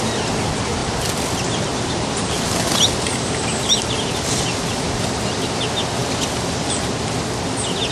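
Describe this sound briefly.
Small pet finches chirping: short high chirps scattered throughout, some coming in quick runs.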